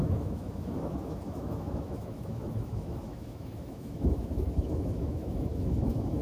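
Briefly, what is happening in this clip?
Thunder from lightning about 10 km away.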